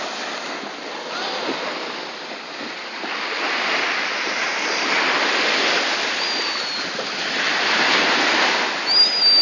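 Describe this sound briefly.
Surf breaking on a sandy beach.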